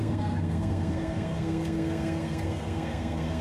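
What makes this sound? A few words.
car engine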